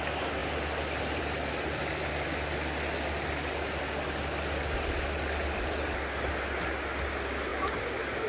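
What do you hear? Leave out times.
Mountain river flowing over rocks: a steady, even rush of water with a low rumble underneath.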